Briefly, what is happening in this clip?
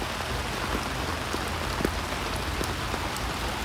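Steady rain falling, with scattered drops ticking on an umbrella overhead and a low rumble underneath.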